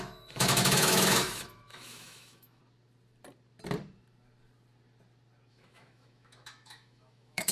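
Cordless 20-volt DeWalt driver running for about a second, with a fast rattle as it backs a bolt out of a chipper shredder chute, then a shorter, quieter run. Two knocks follow as the tool is set down on the table, and near the end a sharp clink as a part is dropped into a metal parts tray.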